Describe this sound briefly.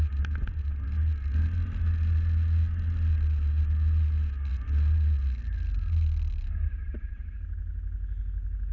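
A new Can-Am 1000R XMR ATV's V-twin engine, still being broken in, running under varying throttle as the machine is ridden.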